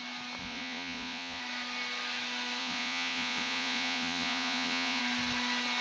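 Electric grinder running steadily with a constant hum, growing gradually louder.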